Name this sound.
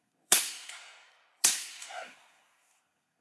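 rifle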